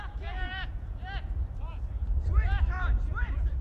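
Footballers shouting short calls to each other across the pitch during play, several voices in quick succession, loudest near the end, over a steady low rumble.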